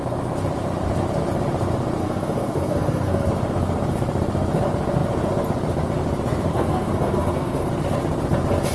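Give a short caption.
Belt-driven single-cylinder air compressor, driven by an old McColl electric motor, starts up and runs steadily with no knocks or rattles.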